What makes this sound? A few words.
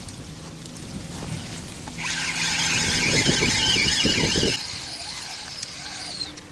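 fishing reel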